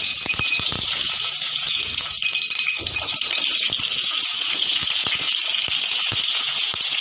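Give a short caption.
Pieces of pointed gourd (potol) going into hot oil in a stainless-steel pan.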